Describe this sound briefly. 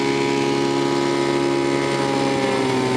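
1967 Evinrude Fisherman 6 hp two-stroke outboard motor running under way.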